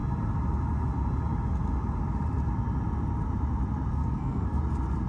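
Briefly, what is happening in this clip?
Boeing 737-8 MAX cabin noise on final approach, from a window seat beside the CFM LEAP-1B engine: a steady deep rumble of engine and airflow with a steady whine above it.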